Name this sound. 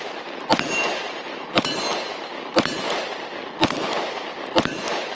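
pistol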